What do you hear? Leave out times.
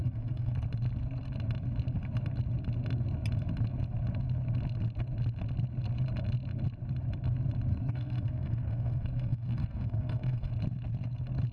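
Steady loud rumble of a mountain bike rolling over a dirt trail, picked up by a camera mounted on the handlebars: wind, tyre and trail noise on the mic.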